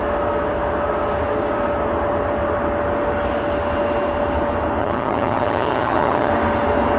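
Jet engines of a twin-engine widebody airliner on final approach, a steady noise with a constant whine, growing a little louder near the end as the plane comes closer.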